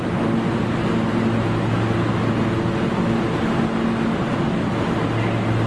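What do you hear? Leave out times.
A subway train stands still in the station with its air-conditioning and on-board equipment running.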